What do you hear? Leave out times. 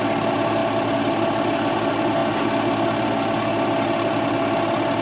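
Home-movie film projector running, a continuous mechanical whirr with a faint steady whine.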